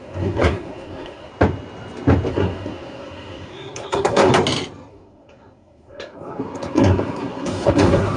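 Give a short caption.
A stack of thick card stock being fanned and flexed by hand.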